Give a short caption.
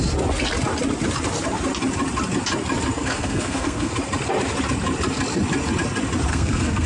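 Small fishing boat under way at trolling speed: a low outboard motor rumble with water and wind noise, broken by a few scattered knocks.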